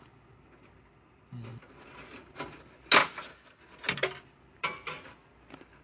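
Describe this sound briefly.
Power supply cables and plastic multi-pin connectors being handled and pushed into place inside a Power Mac G4 case: a few short clicks and rustles.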